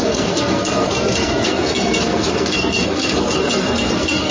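Loud, steady din of a regatta crowd and boats at the waterside, cut through by quick, even metallic strikes, about three or four a second.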